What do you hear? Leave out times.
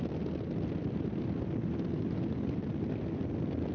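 Wind buffeting the microphone: a steady low rumble with no break.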